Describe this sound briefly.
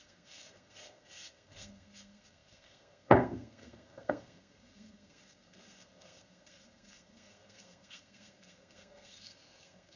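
Bristle brush stroking a liquid coating onto a knife handle: faint, rhythmic swishing brush strokes.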